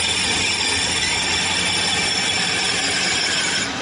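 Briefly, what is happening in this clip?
Metal lathe running with a welded truck drive shaft spinning in its chuck, giving off high-pitched squealing tones.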